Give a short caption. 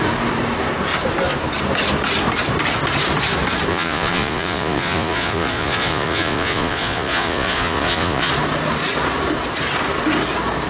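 Spiral dough mixer running with a steady low hum while a hand scraper rubs and knocks against the steel bowl wall in frequent sharp clicks.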